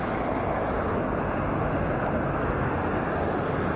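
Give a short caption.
Steady roar of road traffic on a bridge deck.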